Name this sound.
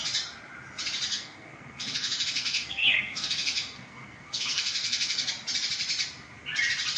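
sparrow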